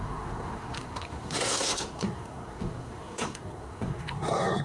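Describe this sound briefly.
The zippered rear fabric panel of an inflatable truck camper shell being handled.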